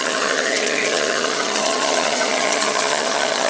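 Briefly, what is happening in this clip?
LGB G-scale F7 A model locomotive running with a freight train, its motors and gearing giving a steady whine with the wheels ticking on the track.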